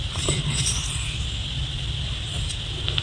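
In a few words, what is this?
knife sharpening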